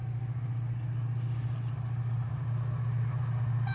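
GMU-30 diesel locomotive approaching under power, a steady low engine rumble. Its horn sounds again near the end, one held chord-like tone.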